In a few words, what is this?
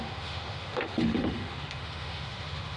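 guitar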